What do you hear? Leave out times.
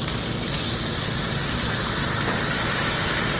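Melted butter and minced garlic sizzling steadily in a stainless steel pan over a gas burner that is set too high, hot enough that the butter is starting to burn.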